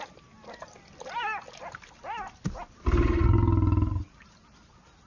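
Lioness growling over her kill at a scavenger: a loud, low, pulsing snarl lasting a little over a second, about halfway through. Before it come two short, high, rising-and-falling calls.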